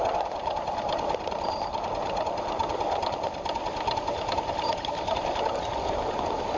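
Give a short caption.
Ride-on scale live-steam Pacific (4-6-2) locomotive running along the track hauling passenger cars: a steady, fast mechanical clatter.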